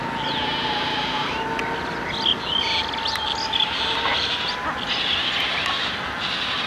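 Marsh ambience: a faint steady whine under scattered short high chirps from distant wildlife, with a few soft clicks.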